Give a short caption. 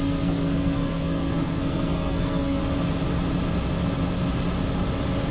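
PistenBully 600 snow groomer's diesel engine running steadily under load as the front blade pushes snow, heard from inside the cab as an even hum with several held tones.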